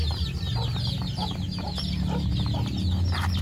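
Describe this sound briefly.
A flock of chickens feeding, hens clucking and chicks peeping with high, falling calls repeated over and over. A low rumbling comes and goes over them and is the loudest sound.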